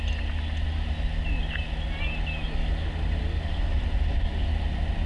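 Steady low vehicle rumble with a hum, while birds chirp now and then.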